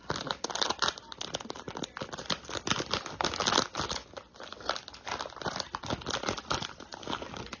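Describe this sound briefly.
Plastic blind-bag toy packet being opened.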